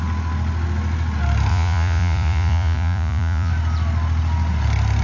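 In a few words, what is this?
tractor engine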